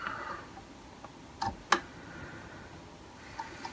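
A few faint clicks of metal tweezers tapping against the CD optical pickup inside a boombox's disc well as they try to grip it, the loudest a pair of clicks about one and a half seconds in; otherwise near silence.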